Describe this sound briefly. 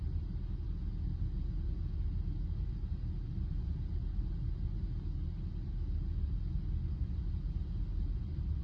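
Car engine running with a steady low rumble, even and unchanging.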